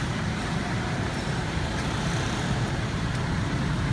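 Steady road traffic noise, a low rumble of passing vehicles with no distinct events.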